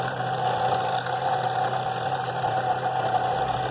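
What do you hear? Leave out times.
Scroll saw running steadily with a humming tone, its blade cutting a bevelled ring out of a wooden bowl blank.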